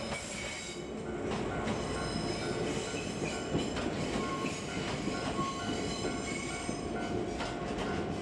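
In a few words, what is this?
level crossing, train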